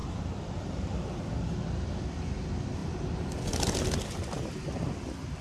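Street pigeons cooing over a steady low rumble of street noise, with a short noisy burst about three and a half seconds in.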